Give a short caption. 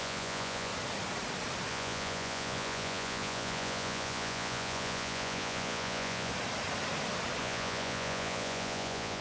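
Waterfall rushing: a steady, unbroken wash of falling water, loud enough to make talking hard.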